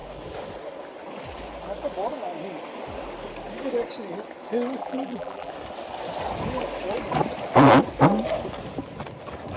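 Wind and water lapping against jetty rocks, with faint indistinct voices, and one loud burst about seven and a half seconds in.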